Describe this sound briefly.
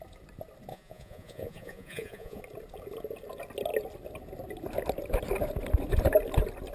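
Muffled underwater sound through a camera housing: water moving and knocking against the housing.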